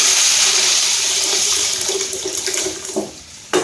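Thin dal being poured from a metal pot into a hot tempering pan, splashing and sizzling, with the hiss fading away. A sharp knock comes near the end.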